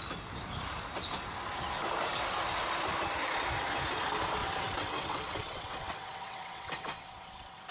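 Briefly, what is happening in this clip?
Single-car diesel railcar passing.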